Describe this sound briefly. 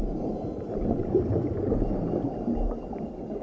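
Muffled underwater ambience: a low, churning rumble of moving water with gurgling.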